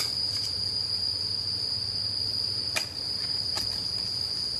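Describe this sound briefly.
A cricket chirping indoors as a steady, high-pitched trill that breaks off briefly a few times. There are a few faint clicks of trading cards being handled.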